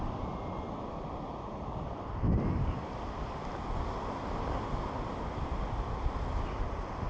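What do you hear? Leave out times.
Wind buffeting the camera microphone in a steady rumble.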